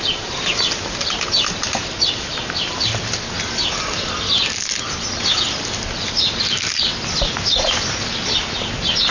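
Small birds chirping on and off, over rustling and crumbling of soil and plant roots as carrots are pulled from the ground by hand, with a couple of louder rustles past the middle.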